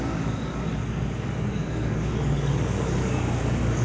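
Steady low background rumble and hum that swells slightly about halfway through.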